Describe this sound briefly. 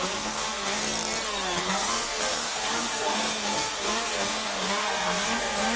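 A chainsaw engine revved over and over, its pitch swooping up and down without a break.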